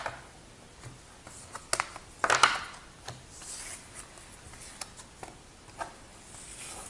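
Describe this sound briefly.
Tarot cards being slid across a table and picked up into a stack.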